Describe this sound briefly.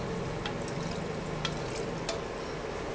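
Marinated chicken pieces sizzling in a hot frying pan as water is poured in from a bowl and stirred with a wooden spoon. Light knocks of the spoon against the bowl and pan come through it.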